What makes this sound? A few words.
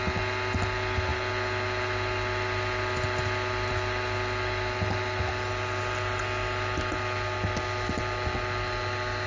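laptop keyboard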